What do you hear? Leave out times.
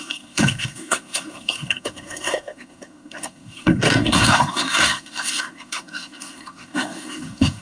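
Cardstock and patterned paper rustling and rubbing under hands as a paper sleeve is wrapped around a small card box and finger-pressed along its folds. Soft scattered rustles and taps.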